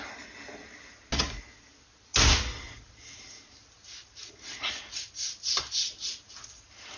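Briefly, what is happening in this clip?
Kitchen knife cutting raw wild boar meat on a plastic cutting board: soft scraping and slicing strokes broken by a few sharp knocks against the board.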